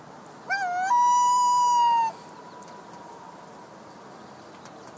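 A hand-held loon call blown to imitate a common loon's wail: a few short wavering notes, then one long steady high note held for about a second before it fades out.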